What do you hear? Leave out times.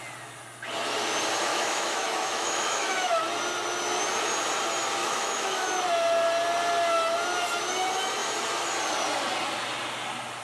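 Handheld electric router running. It starts, fades.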